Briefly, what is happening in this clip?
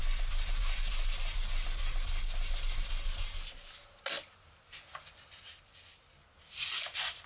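Sandpaper rubbed rapidly back and forth by hand along a rusty steel machete blade, sanding off rust, in several long bouts of fast scraping strokes with short pauses between.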